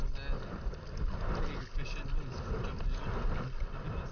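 Kayak paddling: a double-bladed paddle dipping on alternate sides, water splashing and dripping off the blades, with wind buffeting the microphone.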